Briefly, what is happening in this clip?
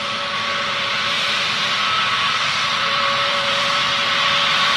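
Korean Air Airbus A321neo taxiing at low power, its twin turbofan engines giving a steady whine with a few held tones. It grows gradually louder as the airliner turns and comes closer.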